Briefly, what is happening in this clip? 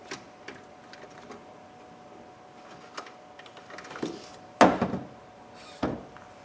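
Scattered knocks, clunks and scrapes as a car battery and its hold-down parts are handled and lifted out of the engine bay.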